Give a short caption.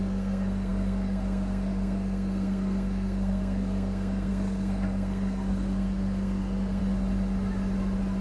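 A steady, unchanging low machine hum, with one strong droning tone.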